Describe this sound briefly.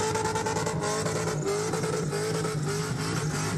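A car engine held at a steady high rev during a burnout, with tyre noise underneath.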